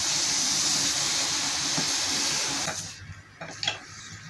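Hot tutiya stone hissing steadily as the orange-blossom water sprinkled on it turns to steam, the sign that it is cracking from the inside so the cooked part falls away. The hiss stops suddenly about three seconds in, followed by a few light clicks of a metal spoon on a plate.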